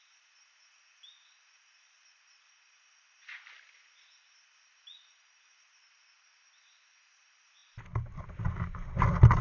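Steady high trilling of insects with a few faint short chirps. About eight seconds in, a loud rustling and bumping right at the microphone takes over for the last two seconds.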